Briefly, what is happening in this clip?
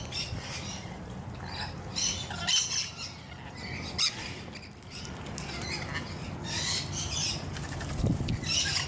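A flock of rainbow lorikeets keeps up shrill, overlapping screeching calls while they bathe, over the splashing and trickling of water in a small fountain pool.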